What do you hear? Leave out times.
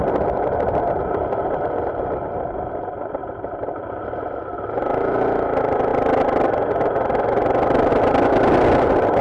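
Motorcycle on the move, engine and wind noise heard from the rider's position.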